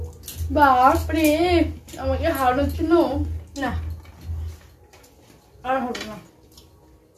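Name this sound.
voice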